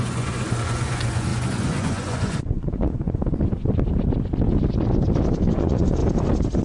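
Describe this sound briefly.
Wind buffeting the microphone in uneven gusts, with people's voices at times in the background.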